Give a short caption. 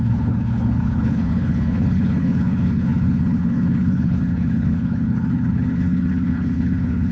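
Off-road 4x4's engine running steadily at low revs, a deep, evenly pulsing rumble.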